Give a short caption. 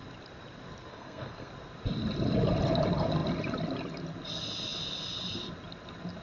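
Scuba diver breathing through a regulator underwater.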